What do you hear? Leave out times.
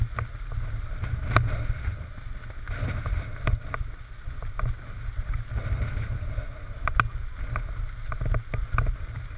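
Wind buffeting a helmet-mounted camera's microphone over the rumble and rattle of a mountain bike rolling on a gravel track, with scattered clicks and knocks.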